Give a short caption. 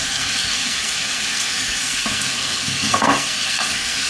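Water running steadily from a hose-fed bath sprayer, rinsing a puppy's coat in a bathtub.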